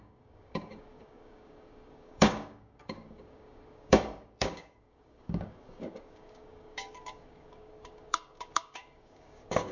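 A 3/4-inch knockout being knocked out of a steel 4-square electrical box: about six sharp hammer blows on a screwdriver set in the knockout, each leaving the box ringing. Near the end come lighter metal clicks as pliers twist the knockout slug free.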